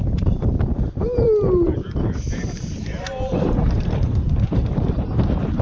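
Wind buffeting the camera microphone in a steady low rumble, with a few short voices talking over it.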